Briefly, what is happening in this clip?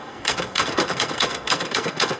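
Portable typewriter being typed on: a single key strike.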